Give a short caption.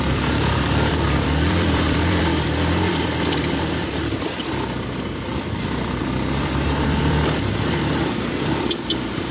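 Motorcycle engine running under way on a rough dirt road, heard from the rider's own bike, its pitch rising and falling with the throttle over steady wind and road noise.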